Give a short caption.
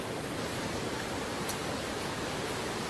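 Steady, even rushing of a waterfall's falling water.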